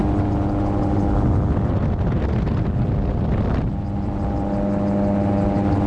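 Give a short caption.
Gyroplane's engine and propeller running steadily at a constant pitch, with wind rushing over the microphone.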